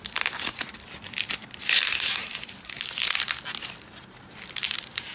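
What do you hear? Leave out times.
Orange slime being squeezed and pulled apart by hand, giving irregular bursts of crisp crackling and tearing with many small clicks and pops.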